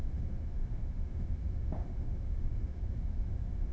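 Steady low hum of recording background noise, with one brief short sound about two seconds in.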